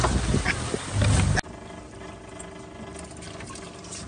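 A boat's outboard motor running, first under a loud, rough burst of noise for about two seconds, which cuts off abruptly. After that the motor's steady hum is left on its own.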